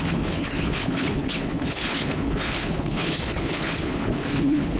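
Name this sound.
paper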